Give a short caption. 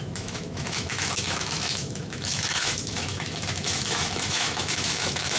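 Hands handling a cardboard hockey-card hobby box and its packs: scattered light taps, clicks and scrapes.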